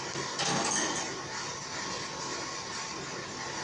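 Two faint short knocks or rustles about half a second and a second in, then quiet room tone.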